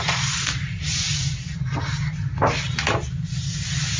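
Sheets of a 170 gsm scrapbook paper pad rustling and sliding as a hand turns them over and smooths them flat, with a few short, sharp paper flicks.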